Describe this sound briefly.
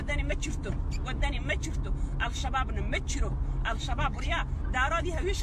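A woman talking at length inside a car, over a steady low rumble of engine and road noise.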